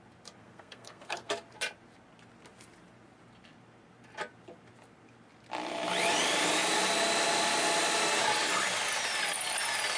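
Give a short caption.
Corded electric drill boring rivet holes through a hinge leaf into an aluminium post.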